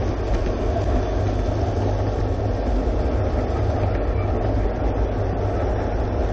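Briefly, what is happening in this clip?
A G-scale model freight train rolling along its track, a steady rumble of wheels on rail heard from aboard the train.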